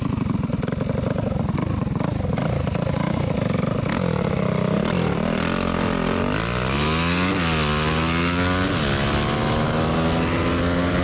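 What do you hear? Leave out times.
Dirt bike engine running hard.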